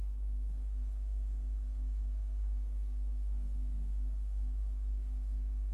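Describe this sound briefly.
Steady low electrical hum with faint higher overtones, unchanging throughout; no other sound.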